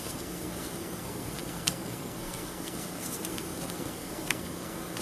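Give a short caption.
Thin paper game cards being handled and taken off a deck one at a time.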